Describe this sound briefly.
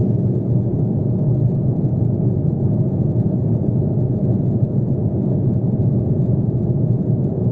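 Airbus A330 airliner in cruise flight, heard inside the passenger cabin: a steady, low rushing hum of engines and airflow that does not change.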